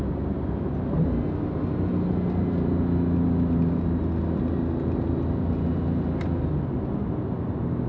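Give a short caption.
A 2017 Porsche 911 Carrera S's twin-turbo flat-six, fitted with Fabspeed high-flow downpipes and a tune, running under way.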